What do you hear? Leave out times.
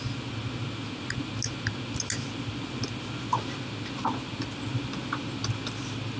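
Scattered sharp clicks from work at a computer.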